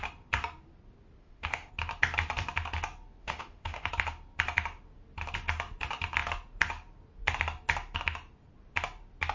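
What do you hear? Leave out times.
Typing on a computer keyboard.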